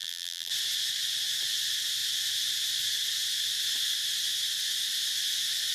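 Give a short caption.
Steady, high-pitched drone of an insect chorus that neither pulses nor changes.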